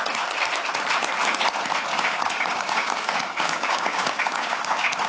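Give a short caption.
Audience applause.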